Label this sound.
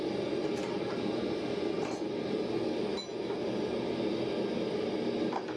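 hammer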